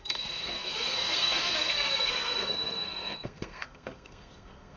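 DeWalt cordless drill driving a screw through a PVC tube into a wooden board. The motor runs with a steady whine for about three seconds, its pitch sagging as the screw seats, then stops abruptly. A few light clicks follow.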